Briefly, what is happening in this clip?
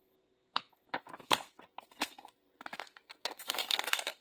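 Intermittent crinkling and rustling of packaging with scattered clicks and knocks, coming in short bursts separated by quiet gaps.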